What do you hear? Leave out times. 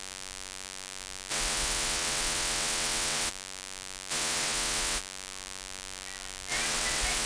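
Steady electrical mains hum, buzzy with many evenly spaced overtones, over a constant hiss.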